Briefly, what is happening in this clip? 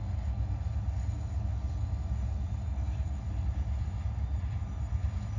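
Freight train hauled by three diesel locomotives passing slowly, a steady low rumble of engines and rolling cars.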